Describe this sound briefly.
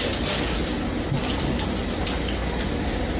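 Comic books in plastic sleeves being handled and shuffled in a stack.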